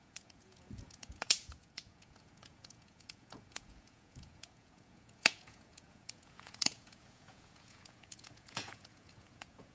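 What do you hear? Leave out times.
Wood campfire crackling in a steel fire ring.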